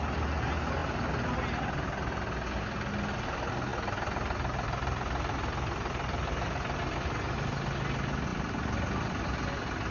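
John Deere tractor's diesel engine running steadily at low revs, starting abruptly a moment in.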